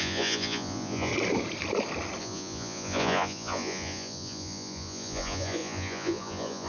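Small bass splashing at the surface while being reeled in to a kayak, with short irregular splashes and water sloshing. The loudest splash comes about three seconds in.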